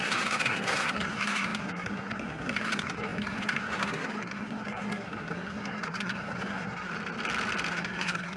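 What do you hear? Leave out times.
Engineless soapbox gravity racer rolling fast downhill on asphalt: a steady roar of wheels and rushing air with a low hum that wavers in pitch, and scattered short rattles and knocks over the road's bumps.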